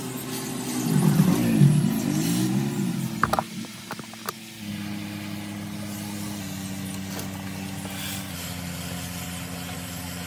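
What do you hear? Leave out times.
Blower of a hot-air rework gun running with a steady whine that steps down in pitch several times as the airflow is turned down.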